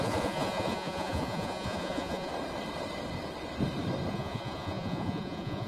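Wheels of a long freight train's covered hopper wagons rolling over the rails as the tail of the train draws away, a rumble with steady high ringing tones that fades as it recedes.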